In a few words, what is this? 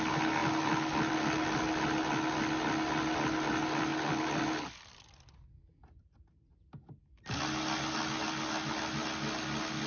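electric ratchet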